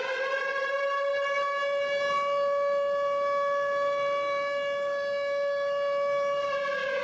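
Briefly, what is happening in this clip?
Civil defence siren wailing.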